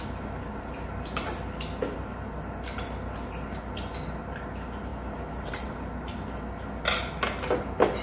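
Metal spoon and chopsticks clinking against stainless-steel bowls while eating: scattered light clicks, with a few louder ringing clinks near the end, over a steady low hum.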